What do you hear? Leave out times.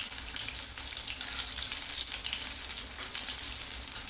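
Breadcrumb-coated paneer sticks deep-frying in hot oil in a steel kadai.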